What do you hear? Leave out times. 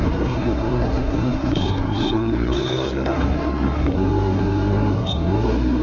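Hyper X250 250 cc dirt bike engine under way, its pitch rising and falling as the throttle is opened and closed.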